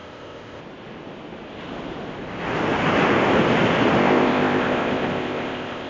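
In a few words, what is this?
ocean waves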